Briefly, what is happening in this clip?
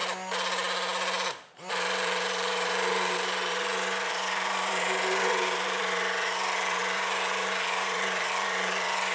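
Electric drill with a spiral mixing paddle running steadily in thick soap batter of oil, lye and aloe vera.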